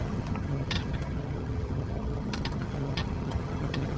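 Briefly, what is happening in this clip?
Strong wind buffeting the microphone in a steady low rumble, with the sea rushing past the hull of a heeled sailing yacht in gusts of around 30 knots. Scattered short ticks and knocks sound through it.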